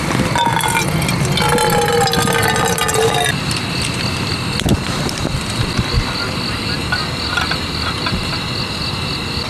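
Water poured into a small metal camping pot, its pitch rising as the pot fills, stopping about three and a half seconds in. A single sharp click follows about five seconds in, over a steady high chirping of crickets.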